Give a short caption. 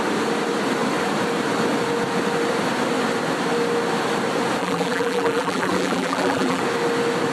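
Tunnel car wash machinery running: a loud steady rush with a steady hum.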